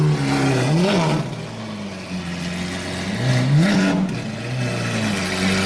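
Lamborghini Aventador SVJ's naturally aspirated V12 running at raised revs, with a quick throttle blip about half a second in that drops back to a lower, steady note. A second short rev comes about three and a half seconds in as the car pulls away at walking pace, then the engine settles to a steady low run.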